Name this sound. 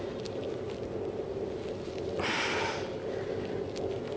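breathing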